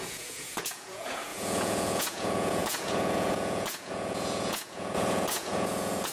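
A DeWalt pneumatic nail gun firing nails into pine tongue-and-groove cladding, about eight sharp shots roughly a second apart.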